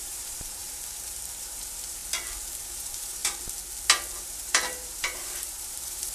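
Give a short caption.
Sliced onions sautéing and sizzling on a Blackstone steel flat-top griddle while a metal spatula scrapes and taps the plate, some strikes ringing briefly.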